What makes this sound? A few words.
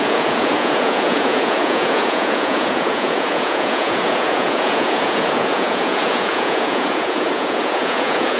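ocean waves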